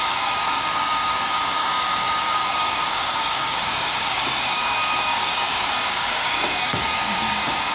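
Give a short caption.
A few light clicks.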